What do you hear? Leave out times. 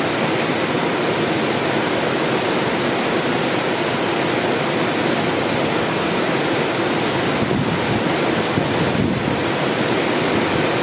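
Steady rushing of flowing water, an even, unbroken noise.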